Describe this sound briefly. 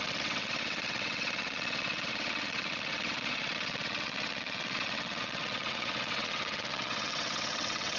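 Shrachi mini power tiller's engine running steadily while towing a trolley, heard up close from the driver's seat.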